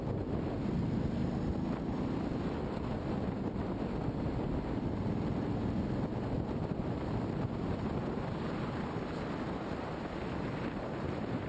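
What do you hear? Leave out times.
Wind rushing over the microphone of a camera on a moving motorcycle, with the Ducati Multistrada's L-twin engine running underneath. The sound is loud and steady, with a low, rumbling rush and no sharp events.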